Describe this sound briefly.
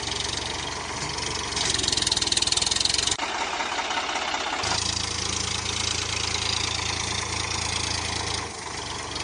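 Tractor engine running steadily.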